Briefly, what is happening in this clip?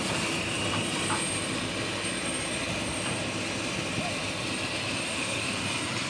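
Komatsu crawler excavator's diesel engine and hydraulics working hard under load, pushing a truck through deep mud, with a steady high whine over the engine.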